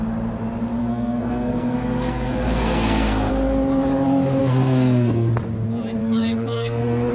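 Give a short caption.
City street traffic: cars driving past close by, with engine hum that rises and falls.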